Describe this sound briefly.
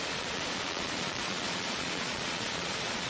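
Waterfall: a steady, even rush of falling water.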